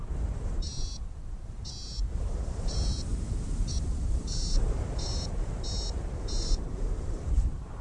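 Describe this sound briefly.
Paragliding variometer beeping in short high beeps, coming in irregular runs, some quick, which signal that the glider is climbing. Under it, wind rushes over the microphone.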